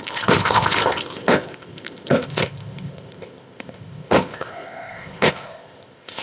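A hand swishing and squeezing flowers in a steel bowl of water, with water sloshing and dripping and several short, sharp splashes about a second apart as handfuls are lifted out.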